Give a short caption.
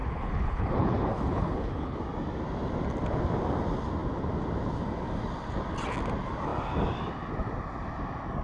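Road traffic passing, a continuous vehicle noise that swells and fades as cars go by, with a few sharp clicks.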